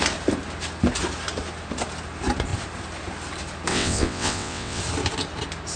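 Cardboard shipping box and its shredded-paper packing being handled: irregular rustling with light knocks and taps of cardboard.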